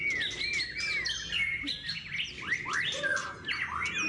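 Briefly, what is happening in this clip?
Several white-rumped shamas (murai batu) singing at once: dense, overlapping whistled phrases with rapid trills and sliding notes, broken by harsh, rasping calls.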